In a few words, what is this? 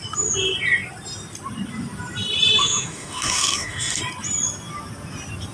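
birds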